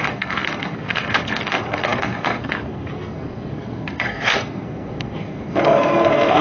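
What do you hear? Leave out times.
Hard plastic clicking and rattling as the pieces of a 3D-printed thrust bearing are handled.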